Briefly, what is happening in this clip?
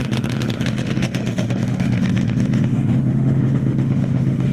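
1964 Ford Falcon race car's engine idling steadily.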